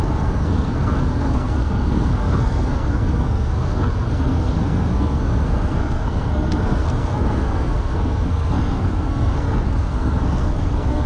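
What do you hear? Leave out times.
Wind buffeting a GoPro's microphone at around 20 to 30 mph, a steady, heavy low rumble, mixed with highway traffic running alongside.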